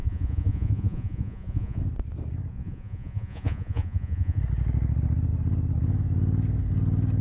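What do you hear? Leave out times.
Yamaha Ténéré 700's parallel-twin engine running steadily as the motorcycle rides over a rocky dirt trail.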